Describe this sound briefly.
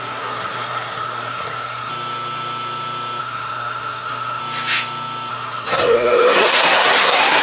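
A large American Tool Works engine lathe running, turning a brazed cast-iron transmission housing to take the braze off.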